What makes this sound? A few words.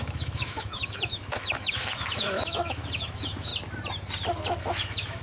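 mortar and pestle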